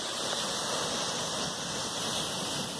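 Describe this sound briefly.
Steady rushing water: surf breaking on a stony beach, blended with a shallow river running over stones, swelling and easing slowly.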